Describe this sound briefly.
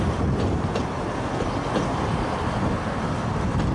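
Narrow-gauge steam train pulling out, its coaches rolling past close by with steady clickety-clack from the wheels over the rail joints, under the working of the steam locomotive as it draws away.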